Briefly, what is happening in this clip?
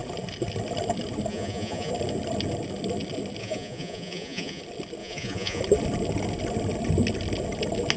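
Muffled underwater sound through a camera's waterproof housing.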